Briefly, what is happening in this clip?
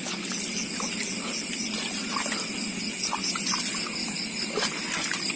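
Night chorus of insects and frogs: a steady, high-pitched pulsing chirr, with a few faint ticks and taps scattered through it.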